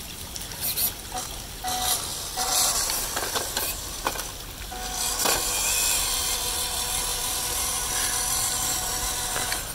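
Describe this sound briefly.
WPL D-42 RC crawler van driving over ice: a faint steady whir from its electric motor and gears with scattered crackling ticks from the tyres, over a steady hiss of running water.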